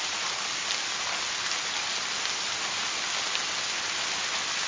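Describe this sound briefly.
Steady rain falling, an even dense hiss with scattered faint drop ticks.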